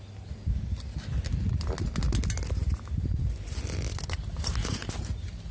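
Handling noise: a low rumble with scattered clicks and knocks as a phone is moved about against a rifle scope's eyepiece, starting about half a second in and loudest around the middle.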